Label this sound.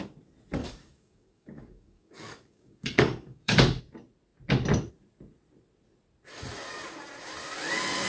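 cordless drill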